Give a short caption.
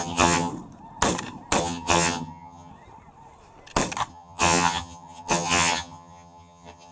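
A volley of about ten shotgun blasts from more than one gun, in quick clusters, over a steady chorus of snow goose calls. The shots come from hunters firing on geese finishing over the decoys.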